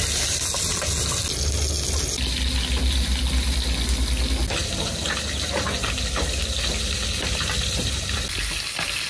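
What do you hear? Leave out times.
Fish frying in hot oil in a pan over a wood fire, a steady sizzling hiss.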